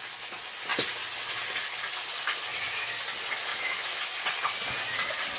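Fish frying in hot oil in a pan: a steady sizzle with a few sharp pops.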